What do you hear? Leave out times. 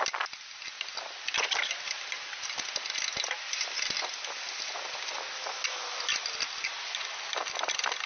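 Small clicks, taps and scraping of sheet-metal parts and a screw being handled while a cover is fitted over the smoker's wiring.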